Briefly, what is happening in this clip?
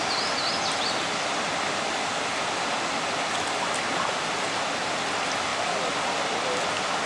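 Steady rushing of white water pouring from a dam spillway onto rocks and into the river.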